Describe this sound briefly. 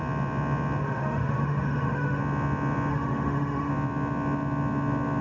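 Cabin noise inside an Airbus A319 in flight: the steady drone of the jet engines, made of several even hum tones over a rush of airflow, unchanging throughout.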